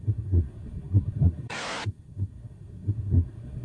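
Produced intro soundtrack: low, deep thumps repeating in pairs about once a second, with a half-second burst of static-like hiss about two seconds in.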